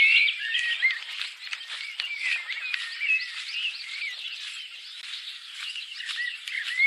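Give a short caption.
A faint chorus of songbirds: many short chirps and whistled phrases overlapping without a break.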